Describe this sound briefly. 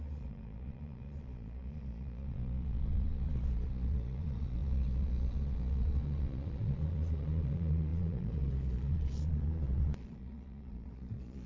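Low rumble of a car's engine and road noise heard inside the car, with a few short knocks and clicks.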